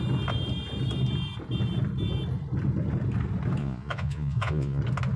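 Road traffic heard from a moving vehicle: a steady low engine and road rumble. A high-pitched steady tone sounds for about the first two and a half seconds, and a few short knocks come later on.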